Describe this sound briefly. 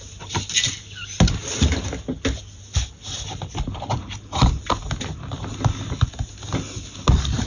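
Light taps, knocks and rustles of hands handling card and a MISTI stamping platform with a clear acrylic stamp.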